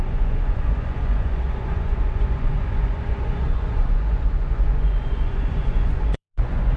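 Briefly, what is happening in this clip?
Steady low rumble of a car in slow city traffic, heard from inside the cabin, with other vehicles' horns honking.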